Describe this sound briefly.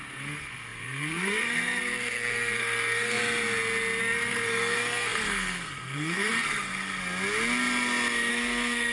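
Two-stroke snow machine engine being ridden hard through deep snow.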